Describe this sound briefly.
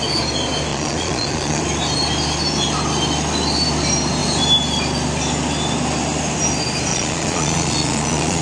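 BEML D155A bulldozer's Cummins KT1150 six-cylinder diesel running steadily as the dozer pushes material with its blade.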